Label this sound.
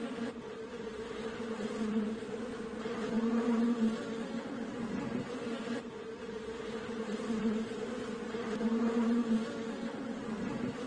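honey bees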